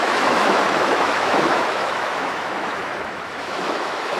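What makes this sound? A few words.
sea waves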